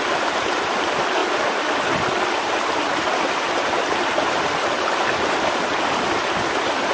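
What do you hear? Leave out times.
Steady rush of a flowing stream.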